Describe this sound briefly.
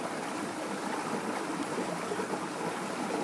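Small creek running over a low rock step into a shallow pool: a steady rush of water with small irregular splashes.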